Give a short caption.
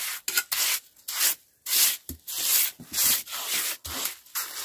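Trowels scraping through wet cement mortar as it is packed and smoothed on a brick stove.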